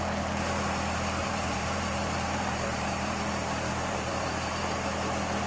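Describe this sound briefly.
1939 Ford 9N tractor's four-cylinder flathead engine running steadily as the tractor is driven around.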